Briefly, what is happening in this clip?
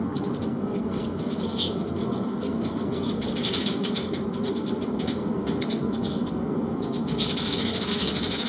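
Eurasian tree sparrows fluttering and hopping around an apple: scattered light ticks of wings and feet.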